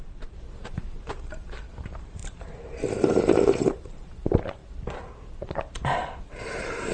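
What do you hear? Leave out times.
A person eating cold agar-agar noodles in soy milk soup.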